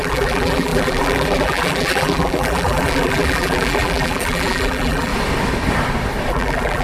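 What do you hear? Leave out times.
Jan Shatabdi Express passenger train running at speed: a loud, steady rumble of the coach on the track with a couple of sharp clacks.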